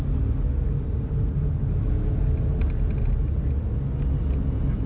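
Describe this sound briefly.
Daihatsu Mira Tocot's small three-cylinder engine and tyres running steadily while driving, a continuous low rumble with a faint engine note that rises and falls a little, and a few faint ticks.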